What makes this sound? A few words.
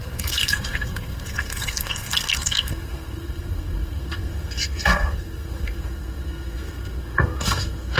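pouring water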